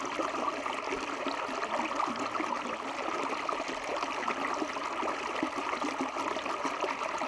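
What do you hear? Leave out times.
Small rocky mountain stream rushing and splashing over and between boulders, heard close to the water's surface; a steady, even stream of water noise.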